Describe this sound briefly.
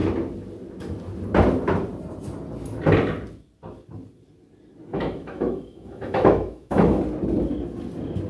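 Pool shot on a coin-op Valley bar-box table.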